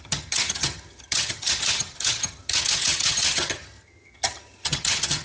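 Keys of a 1973 Smith Corona Sterling manual portable typewriter being typed: quick runs of sharp clacks, broken by short pauses between words.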